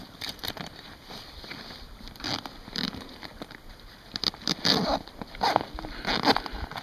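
Fabric waist pack being opened and rummaged through: scattered rustles and small knocks of gear being handled, with a few louder ones in the second half.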